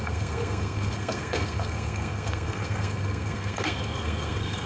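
Water and spiced onion-tomato masala bubbling in an aluminium pot as it comes to the boil, over a steady low hum. Two short knocks, a wooden spatula against the pot, the louder one about four seconds in.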